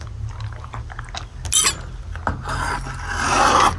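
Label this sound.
scraping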